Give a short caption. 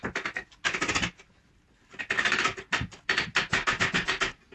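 Hand tools at work in a car's engine bay during dismantling: repeated short bursts of rapid clicking, like a ratchet spanner undoing bolts, with scattered knocks and taps of tools on metal and plastic.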